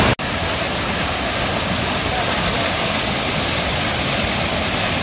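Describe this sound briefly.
Rushing water of a mountain stream pouring out beneath traditional stone water mills (ghatta).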